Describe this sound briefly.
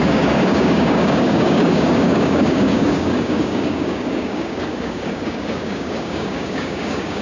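Freight train crossing a concrete rail bridge.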